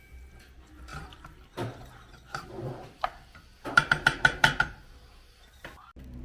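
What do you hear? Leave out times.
Cooking sounds at a stovetop saucepan: scattered clinks and knocks of utensils against a metal pot.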